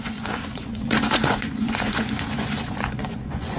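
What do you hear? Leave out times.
A pressed block of laundry detergent powder with pink scent booster beads crushed and crumbled by hand.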